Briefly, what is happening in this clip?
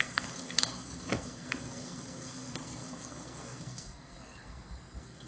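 Water running steadily from a tap during hair washing.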